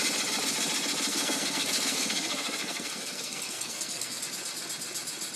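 Small horizontal steam engine running fast, at about 415 rpm, with a rapid, even clatter and chuff, driving a belt to a pump. The beat eases a little about halfway through.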